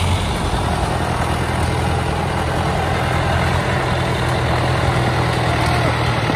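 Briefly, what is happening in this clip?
David Brown 995 tractor's three-cylinder diesel engine running, its speed rising and falling several times.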